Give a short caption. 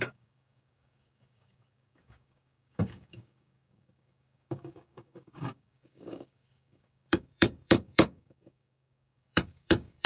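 Small hammer tapping a wooden block laid over a cigar box guitar's fretboard, seating fret wire into the fret slots.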